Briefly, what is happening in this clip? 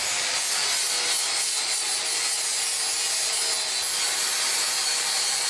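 Bosch angle grinder grinding a forged steel axe head clamped in a vice.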